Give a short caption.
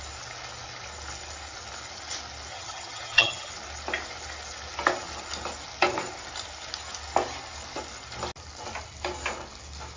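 Boiling vegetable broth hissing steadily in a pot while dry instant noodle blocks are crumbled into it, with scattered sharp crackles and taps.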